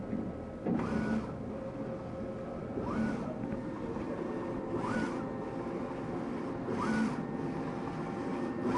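Mimaki UJF-6042 UV flatbed printer printing: the print-head carriage sweeps back and forth, with a short rising whine and a hiss at each pass, about every two seconds, over a steady machine hum. A sharp click about half a second in.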